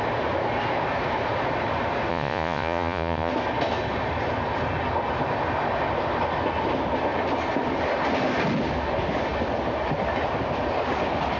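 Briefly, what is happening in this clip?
Passenger train running at speed, with a steady noise of wheels on the rails and a moving coach.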